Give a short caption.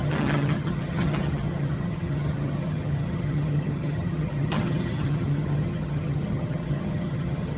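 Link-Belt hydraulic excavator's diesel engine running steadily.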